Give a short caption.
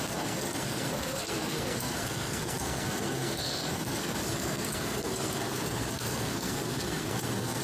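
Steady rain falling, a constant hiss with scattered sharp ticks of drops striking nearby surfaces.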